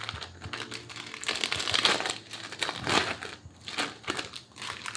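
Thin plastic film around a processed cheese slice crinkling as it is peeled open by hand, in irregular bursts of crackle.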